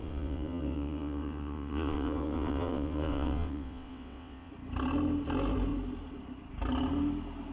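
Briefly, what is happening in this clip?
Mazdaspeed 3's turbocharged 2.3-litre four-cylinder through a catted downpipe and non-resonated Magnaflow cat-back exhaust.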